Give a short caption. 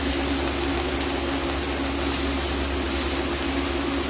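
Jaggery pancake frying in oil on a flat iron tawa, giving a steady sizzle.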